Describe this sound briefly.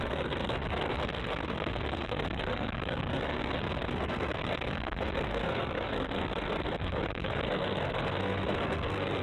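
Kymco Quannon 125 motorcycle's single-cylinder four-stroke engine running under way. Its pitch rises and falls several times as it accelerates and shifts, under loud wind and road noise on the onboard microphone.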